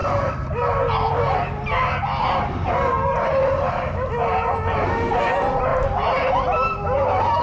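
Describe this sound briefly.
A pack of beagles baying as they run a rabbit.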